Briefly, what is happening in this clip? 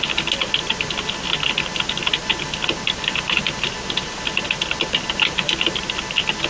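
Typing on a computer keyboard.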